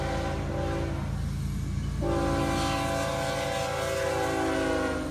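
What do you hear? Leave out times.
Air horn of a Florida East Coast GE ES44C4 diesel locomotive sounding for a grade crossing.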